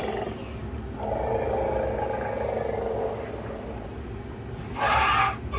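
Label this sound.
child voice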